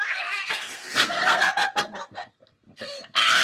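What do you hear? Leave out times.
A girl laughing hard in repeated bursts.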